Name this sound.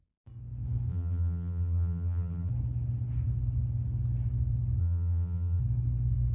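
cat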